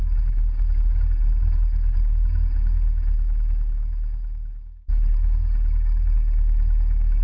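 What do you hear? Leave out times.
Motorcycle engine rumble and wind rush heard from a camera on a moving motorcycle, steady and loud. It breaks off abruptly for a moment several times.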